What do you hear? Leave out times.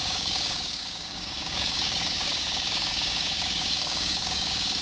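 Large circular saw blade ripping lengthwise through a coconut log, driven by a stationary single-cylinder diesel engine: a loud, steady, high-pitched sawing hiss over the engine's running.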